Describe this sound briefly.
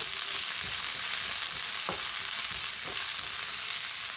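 Diced green capsicum sizzling in hot oil in a frying pan, with a steady hiss. A wooden spatula stirs it, knocking and scraping against the pan several times.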